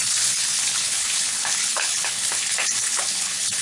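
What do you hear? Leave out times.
Chopped onion and grated carrot sizzling in hot oil in a frying pan as they are sautéed, a steady hiss.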